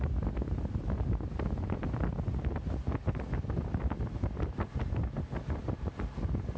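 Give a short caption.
Steady wind buffeting the microphone aboard a motorboat underway, over the boat's engine and the rush of water past the hull.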